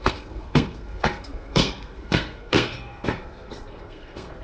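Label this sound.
footsteps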